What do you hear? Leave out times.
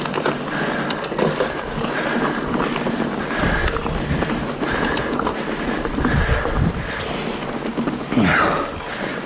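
Pivot Trail 429 mountain bike ridden over rocky dirt singletrack: tyres crunching on dirt and stones and the bike rattling and clicking over bumps, with wind on the microphone.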